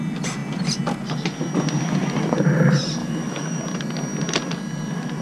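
Gmade GOM RC rock crawler working over rocks: repeated clicks and knocks of its tyres and chassis against the stones, with a thin steady high whine from its electric drivetrain from about a second in.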